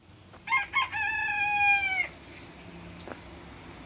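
A bantam (garnizé) rooster crowing once: two short notes, then a long held note that drops in pitch as it ends.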